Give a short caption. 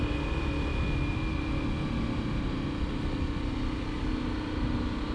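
Motorcycle engine running under way.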